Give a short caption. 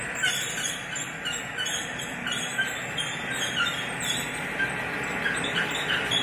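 Marvel MK-1 vertical band saw running.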